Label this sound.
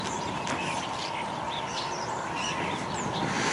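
birds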